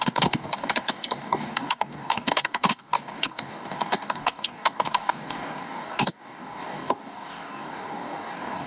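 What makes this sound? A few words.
clicks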